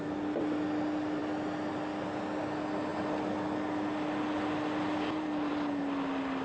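Vacuum cleaner running steadily, its nozzle held at a steel van floor to pick up sanding dust from hand-sanded filler blobs. A single sharp click comes about half a second in, and the motor's pitch sags slightly near the end.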